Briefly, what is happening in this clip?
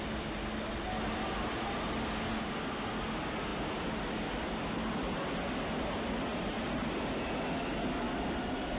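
Metro train running past the platform at close range.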